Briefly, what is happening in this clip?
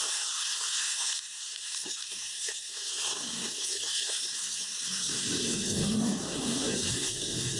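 Chopped tomatoes, onions, peppers and garlic sizzling steadily as they sauté in hot oil in a metal wok, with the occasional scrape and clatter of a wooden spatula stirring them.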